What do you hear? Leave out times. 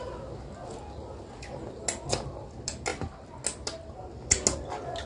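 Eating sounds: irregular sharp clicks and smacks from a metal fork working food in a plastic bowl, along with chewing and finger-licking.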